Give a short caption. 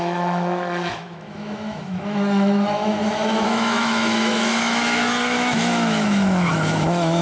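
Competition cars' engines at high revs, one car after another: each engine note climbs in pitch and drops back sharply at gear changes, over and over.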